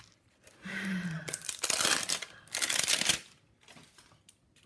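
Plastic wrapping on an L.O.L. Surprise ball crinkling and rustling as it is handled and peeled open. The noise comes in two loud stretches, from about a second in to past three seconds.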